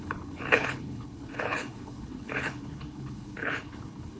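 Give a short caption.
Raw orange bell pepper crunching as it is bitten and chewed.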